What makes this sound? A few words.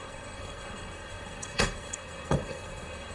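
knock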